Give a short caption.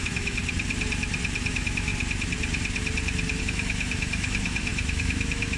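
Single-cylinder Lombardini diesel engine of a YET-510 two-wheel tractor running steadily under load, pulling a loaded trailer up a muddy slope, with an even rapid beat.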